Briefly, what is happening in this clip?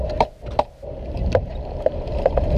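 Riding a bicycle through city traffic: low rumble and wind on the microphone, with the bike rattling in sharp clicks over the pavement.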